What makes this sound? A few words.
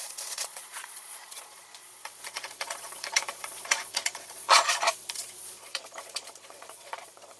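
arc welder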